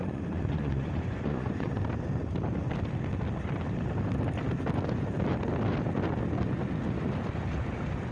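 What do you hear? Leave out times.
Wind buffeting the microphone over the running single-cylinder engine of a Bajaj Pulsar 150 motorcycle, cruising at a steady pace.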